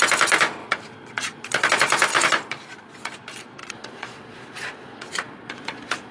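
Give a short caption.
Metal spatulas rapidly chopping on a cold steel plate, working the rolled ice cream base.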